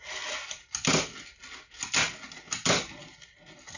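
Fingerboard with a clear deck and Teak Tuning trucks being ollied on a tabletop: sharp clacks of the tail popping and the board landing, about four in all, the last two close together.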